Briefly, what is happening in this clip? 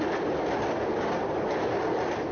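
Train running at speed across a steel truss bridge: a loud, steady rumble of wheels on the rails, with scattered clicks from the wheels over rail joints.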